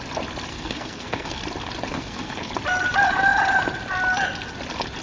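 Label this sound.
rooster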